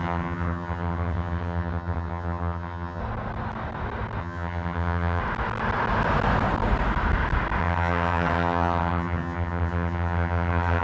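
Passing road traffic: vehicle noise swells and fades three times, with a low rumble building as the loudest pass goes by about seven and a half to nine and a half seconds in.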